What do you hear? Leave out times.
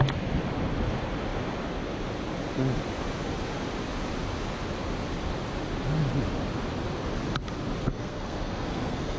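Steady wash of ocean surf mixed with wind buffeting the microphone.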